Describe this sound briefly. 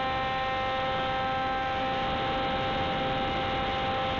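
RC model jet's electric motor and fan, heard from the onboard camera, running in flight with a loud steady whine.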